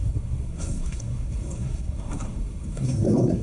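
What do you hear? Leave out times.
Steady low rumble of camera-mount handling noise, with a few faint clicks of a metal linkage rod being worked loose from the shutoff lever on a Roosa Master injection pump.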